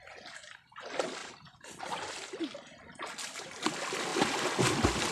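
River water splashing and sloshing as a swimmer kicks and strokes and a wet cast net is pulled up out of the water. It is patchy at first and becomes louder and continuous in the second half.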